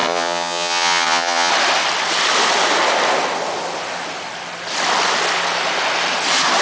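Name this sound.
waves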